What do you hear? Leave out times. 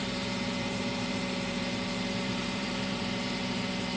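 Sany STC800 mobile crane's diesel engine running steadily, heard from inside the cab while the crane holds a tower section on its hook.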